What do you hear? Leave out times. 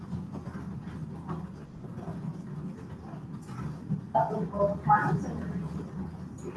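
Stationary bicycle on an indoor trainer turning steadily as it is pedalled, a low continuous rumble.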